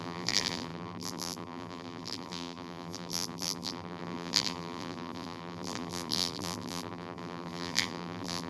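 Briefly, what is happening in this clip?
Aerosol spray paint hissing in short bursts, with scattered sharp clicks and rubbing noises between them.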